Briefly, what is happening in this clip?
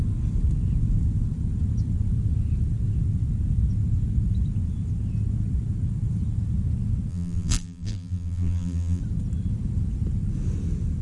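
Steady low rumble of wind buffeting the camera microphone.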